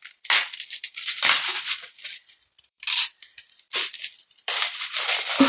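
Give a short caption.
Packaging being torn and crinkled open by hand in several short, sharp rips.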